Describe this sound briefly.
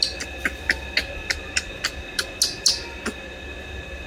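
Irregular light clicks and taps, scattered through.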